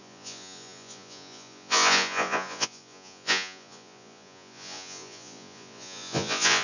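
Scattered clicks and short rustling noises of someone working at a table, tapping the keys of a graphing calculator and handling pen and paper, with a small cluster of clicks near the end.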